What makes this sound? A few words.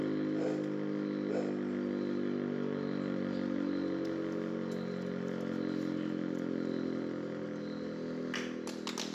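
siren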